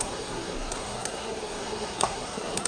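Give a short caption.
Sharp clicks of a computer mouse and keyboard, scattered singly and in quick runs of three or four, over a steady hum.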